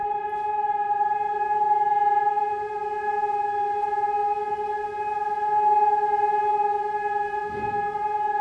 communication space skolska 28, air raid
air raid sounds every first wednesday in a month